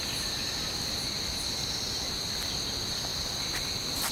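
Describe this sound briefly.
Steady, high-pitched chorus of insects in woodland.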